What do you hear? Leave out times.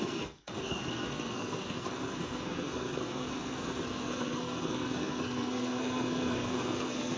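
Hamilton Beach glass-jar blender running at speed, its motor whirring steadily as it purees a fruit-and-greens smoothie.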